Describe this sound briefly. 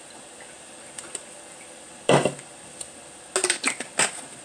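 Plastic juice bottle being handled, opened, poured from and capped.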